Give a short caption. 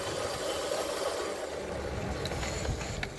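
Razor MX500 electric dirt bike's motor and chain drive whining steadily under way, with road and wind noise.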